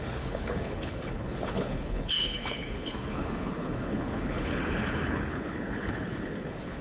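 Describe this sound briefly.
City street ambience with a steady low traffic rumble.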